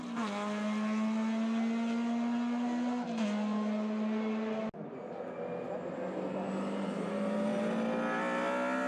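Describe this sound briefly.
Race car engines at full throttle, revving hard up through the gears, the pitch climbing and dropping back at each gear change; several cars pass in turn.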